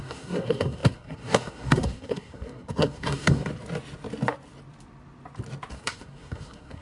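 A cardboard shipping box being opened and unpacked by hand: irregular knocks, crackles and rustles of cardboard and packaging, busiest in the first few seconds.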